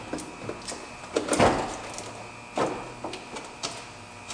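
A car battery being set into its tray and shifted into place under the hood: a few separate dull clunks and knocks, the loudest a sharp knock near the end.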